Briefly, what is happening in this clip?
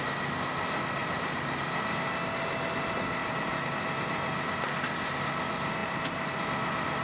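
Fire trucks' diesel engines running steadily at the fireground, with a steady high-pitched whine held over the engine rumble.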